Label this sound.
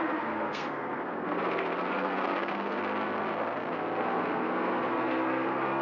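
bus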